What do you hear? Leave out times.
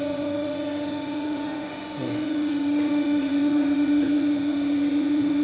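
Hydraulic power unit's motor-driven pump running with a steady hum, holding the press cylinder at the raised pressure of about 20 bar to press the bearing.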